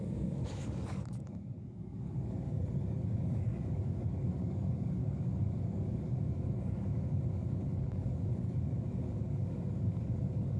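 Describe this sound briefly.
A stopped Jeep's engine idling with a steady low rumble.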